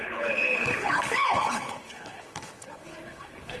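Men's shouts during a five-a-side football game in the first half, then a quieter stretch of scattered knocks from the ball being kicked and bouncing on the concrete court and running footsteps.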